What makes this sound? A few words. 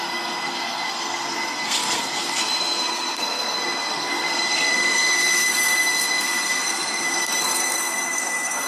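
streetcar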